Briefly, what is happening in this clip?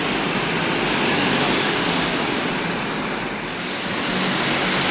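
Steady noise of busy city road traffic, cars, motorcycles and large vehicles, mixed with wind rush.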